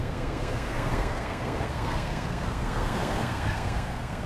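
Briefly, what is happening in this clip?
Surf washing onto a sandy beach.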